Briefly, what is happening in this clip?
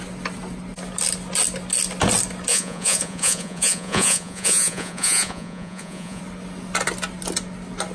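Hand socket ratchet clicking in quick runs as the intake manifold's 12 mm bolts are run back in, with a few separate clicks of metal on metal. A steady low hum runs underneath.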